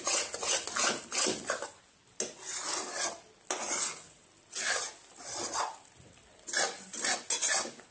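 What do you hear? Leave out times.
Metal spatula scraping and clinking against a metal kadai as thick banana halwa is stirred. It goes in quick repeated strokes, with a few short pauses.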